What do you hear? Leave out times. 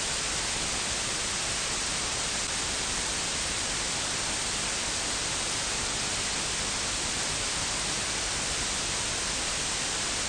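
Steady hiss of static, like white noise, unchanging in level, with no other sound in it.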